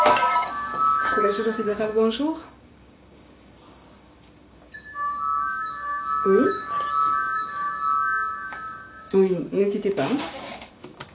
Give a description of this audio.
Dans la loge. Sonnerie du portail (depuis l'extérieur). Sonnerie du téléphone. Sonnerie du portail (depuis l'intérieur). Preneur de son : Arnaud.